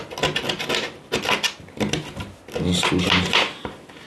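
Light clicks and rubbing from small hard objects being handled close to the microphone, mixed with a few murmured, unclear words.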